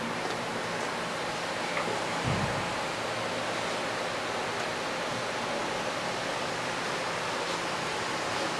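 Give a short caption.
Steady room noise.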